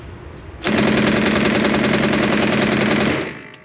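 MAT-49 open-bolt submachine gun firing 9mm on full auto. It fires one continuous burst of about two and a half seconds, starting about a second in, and the gun runs cleanly after its earlier jam.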